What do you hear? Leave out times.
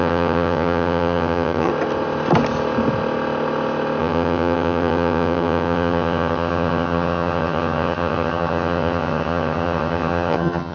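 ASUS X543UA laptop's CPU cooling fan running fast with a steady whine of several stacked tones.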